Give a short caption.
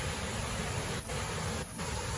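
Steady rushing of a waterfall in spate, its water brown and muddy with runoff.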